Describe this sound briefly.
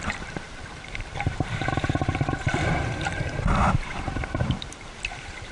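Muffled underwater water noise.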